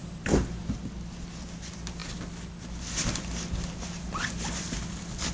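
Nylon ALICE pack and its contents being handled while items are dug out of it: faint rustling and shuffling of fabric, with a soft knock about half a second in.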